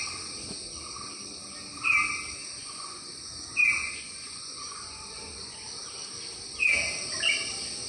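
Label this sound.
bird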